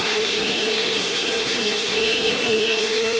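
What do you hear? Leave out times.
Hyundai wet-and-dry vacuum cleaner running steadily with a constant motor whine as it sucks debris from between a wooden boat's bilge frames.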